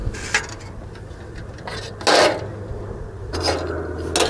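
Metal camping cookware clattering as a thin aluminium windshield is set up around a Trangia alcohol burner: a few light clinks and one sharp, louder metallic clank about two seconds in.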